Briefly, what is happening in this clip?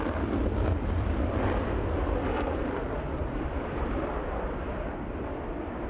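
F-35A Lightning II's single Pratt & Whitney F135 engine in full afterburner on its takeoff roll and climb-out.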